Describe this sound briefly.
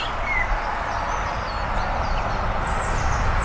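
Birds chirping and singing over the distant low rumble of a steam locomotive working hard with a passenger train.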